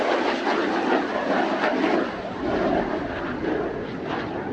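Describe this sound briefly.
Kawasaki T-4 jet trainer's twin F3 turbofan engines at power as it climbs away just after lift-off: a loud jet roar that gradually fades as the aircraft moves off.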